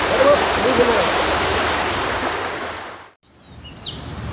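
Steady rushing of a woodland creek, with faint voices in the distance. It fades out about three seconds in, leaving a much quieter stretch with one short high bird chirp.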